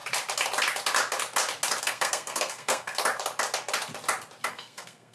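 Audience applause: many hands clapping densely, starting suddenly and thinning out to a few last claps near the end.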